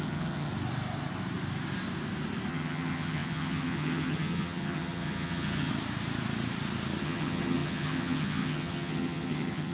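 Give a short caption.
Steady low background rumble, even and unbroken.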